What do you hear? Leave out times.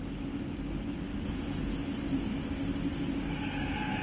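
Bombardier Innovia ART 200 metro car running, heard from inside.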